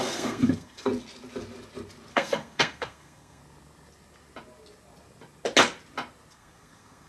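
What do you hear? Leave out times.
A cardboard box being opened and rummaged.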